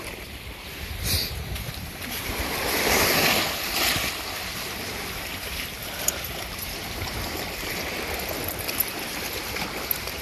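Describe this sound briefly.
Wind blowing across the microphone, with small waves washing up onto the sand.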